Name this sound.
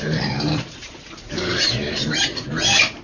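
pig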